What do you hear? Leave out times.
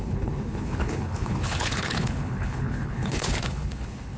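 Steady low rumble of wind on the microphone.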